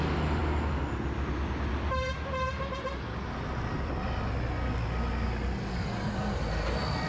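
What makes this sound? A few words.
tractor engine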